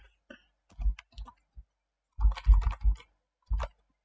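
A string of separate clicks and taps from a computer mouse and keyboard, with a cluster of louder, dull knocks about two and a half to three seconds in.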